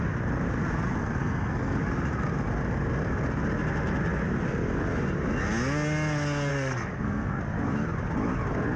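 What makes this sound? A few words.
dirt bike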